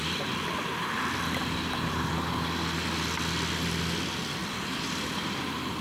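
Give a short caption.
Deutz-Fahr tractor engine running while it pulls a McHale F5500 round baler.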